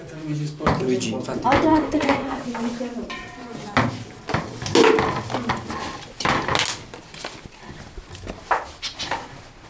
Valdidentro SO, Italia - shepherd and cheese
Province of Sondrio, Italy, 19 August 2012